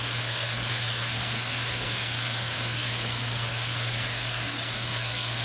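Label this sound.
waterfall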